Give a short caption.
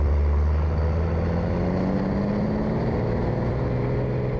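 MAN LE280B 4x4 truck's diesel engine running under way.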